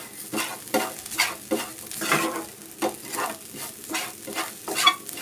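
A steel spoon stirring and scraping a dry coconut-and-spice masala around a non-stick pan in quick repeated strokes, about two or three a second. The mix is roasting in a little oil and sizzles lightly.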